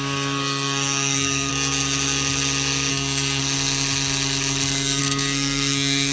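Hummingbird Bronc V1 rotary tattoo pen, its Maxon motor running at a steady buzzing hum as the needles work into a practice silicone skin.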